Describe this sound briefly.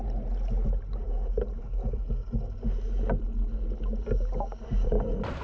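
Muffled underwater sound: a steady low rumble with scattered clicks and crackles.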